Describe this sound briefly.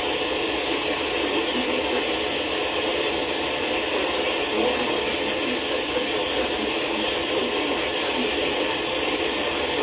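Weather radio receiver hissing with steady static from a weak signal on NOAA Weather Radio station KHB42.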